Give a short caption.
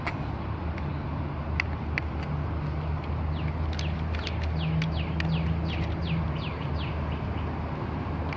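Radio-controlled toy excavator running with a low steady hum that swells and eases as the boom and bucket move, while birds chirp throughout in quick descending notes.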